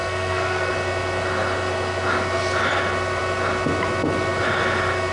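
A steady electrical mains hum, with faint handling rustles and two light metal clicks about four seconds in as a turned steel plug is fitted into the bore of a part held in a lathe chuck.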